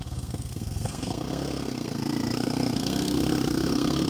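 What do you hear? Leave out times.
Dirt bike engine running under changing throttle, its pitch rising and falling as the rider works through the trail.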